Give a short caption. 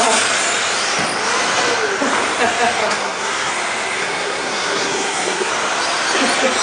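Several electric radio-controlled model cars running laps on a carpet track, their motors whining up and down in pitch as they speed up and brake.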